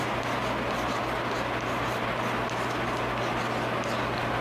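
Chalk writing on a chalkboard: a few short, light chalk taps and scratches over a steady hiss and low hum.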